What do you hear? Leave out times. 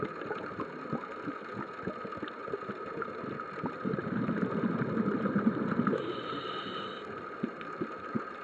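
A scuba diver breathing through a regulator heard underwater.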